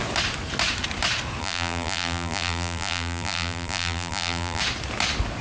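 Steady footsteps, each step a sharp crunch, at an even walking pace of about two a second.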